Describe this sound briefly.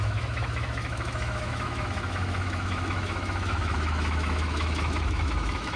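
New Holland 3630 tractor's diesel engine running steadily, heard from the driver's seat.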